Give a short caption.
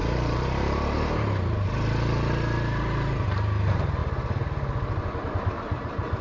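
Motorcycle engine pulling away.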